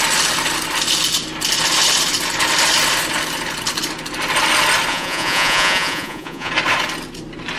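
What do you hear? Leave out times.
Whole coffee beans poured from a bag into an espresso machine's bean hopper.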